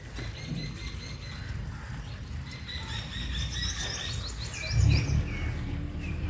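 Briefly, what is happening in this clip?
Small birds chirping.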